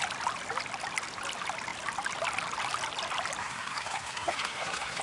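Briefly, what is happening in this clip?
Soft, steady trickle of running water, a fine crackle of small splashes and bubbles.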